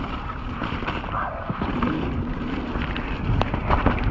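Mountain bike running fast down a dirt trail: wind buffeting the microphone over a steady rumble of tyres on the ground, with scattered clicks and knocks from the bike.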